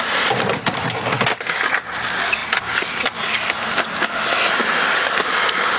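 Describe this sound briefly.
Skateboard wheels rolling over concrete with a steady rumble, broken by sharp clicks and clacks as the wheels cross joints and rough patches.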